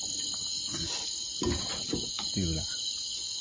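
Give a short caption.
Steady chorus of crickets and other night insects, a high continuous trilling. Quiet voices talk briefly a few times, and a few sharp clicks cut through.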